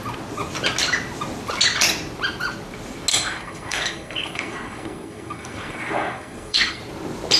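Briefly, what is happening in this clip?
Cat batting and biting a plush toy mouse with pom-poms on a string, making irregular taps, knocks and scrapes against a wooden shelf.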